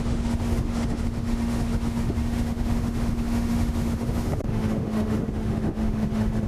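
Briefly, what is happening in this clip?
Boat motor running steadily at a constant pitch, with wind and water rushing past.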